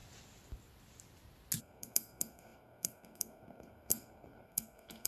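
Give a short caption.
Small coated magnetic balls clicking as a strand of them is snapped onto a cylinder of balls: many quick, irregular clicks.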